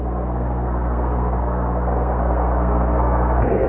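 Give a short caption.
Radio static on the Apollo 8 air-to-ground communications loop over a steady low hum.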